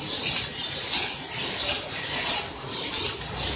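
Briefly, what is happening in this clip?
Automatic cutlery and napkin wrapping and packaging machine running, with a steady, evenly repeating clatter.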